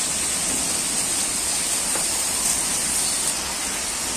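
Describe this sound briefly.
Steady rain falling on wet paving and into standing puddles, an even hiss with no breaks.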